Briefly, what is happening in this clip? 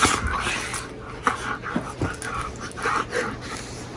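A German Shepherd and a smaller dog play-fighting with open mouths.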